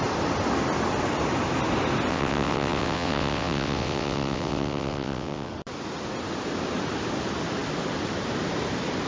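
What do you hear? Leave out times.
Ocean surf breaking and washing up on a sandy beach, a steady rush of waves.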